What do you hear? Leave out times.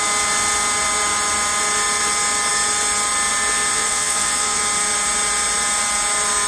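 A small CNC router carving: the spindle runs with a steady high whine of several tones over a cutting hiss.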